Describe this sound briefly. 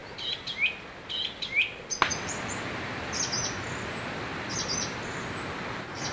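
Small birds chirping and calling over the steady rush of a river.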